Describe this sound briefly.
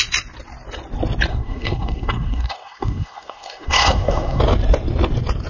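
Close-up eating sounds: a mouthful of noodles being chewed.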